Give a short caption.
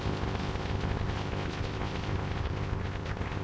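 A car at speed, engine and heavy wind noise on the microphone making a loud, steady rush.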